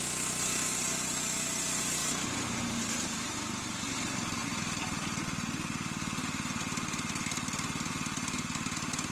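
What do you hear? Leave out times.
Woodland Mills HM122 portable bandsaw mill running, its small gasoline engine going steadily while the band blade cuts through a log, with a steady high hiss.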